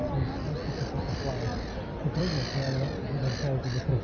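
Passers-by talking in a busy outdoor crowd, with several short, harsh high calls of a bird cawing over the voices.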